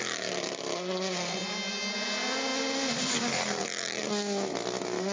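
Toyota GR Yaris Rally1's 1.6-litre turbocharged four-cylinder engine pulling hard at high revs. The revs climb, drop back twice, then climb again near the end.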